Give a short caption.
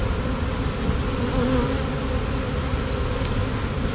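Honey bee swarm buzzing close to the microphone.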